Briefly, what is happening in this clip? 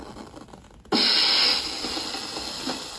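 Simulated truck engine sound from an ESP32 RC sound controller through a small speaker, dying away as the engine is shut off.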